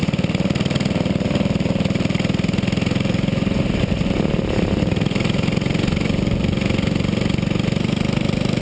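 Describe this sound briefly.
Racing kart engine running at race speed, heard close up from on board the kart. Its note rises and falls in pitch as the throttle comes on and off around the track.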